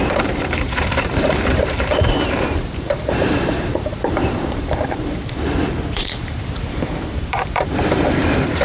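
A Phillips screwdriver backing out the top-cover screws of a 3.5-inch hard drive: faint scraping and small clicks with rustling handling noise, and one sharper click a little over five and a half seconds in.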